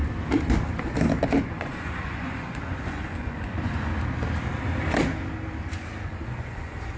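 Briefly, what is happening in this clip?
Refrigerator doors, latch and cabinet drawers being handled.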